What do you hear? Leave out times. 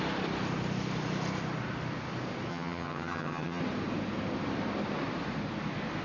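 Outdoor street ambience: a steady hum of motor traffic engines, swelling and easing as vehicles pass.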